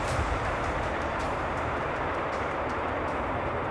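Twin rear-mounted jet engines of a Gulfstream business jet running at high power in reverse thrust on the landing rollout: a loud, steady rush of jet noise.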